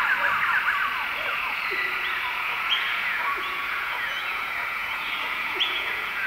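Outdoor animal chorus: many quick, short chirps over a steady high hiss, thinning out in the middle and picking up again near the end, with one sharp click near the end.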